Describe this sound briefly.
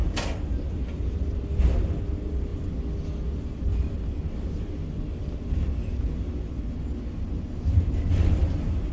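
Container crane machinery running as a low steady rumble while hoisting and trolleying a 40 ft container, heard from inside the operator's cab.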